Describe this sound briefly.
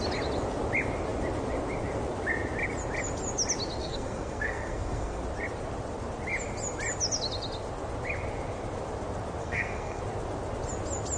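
Forest ambience.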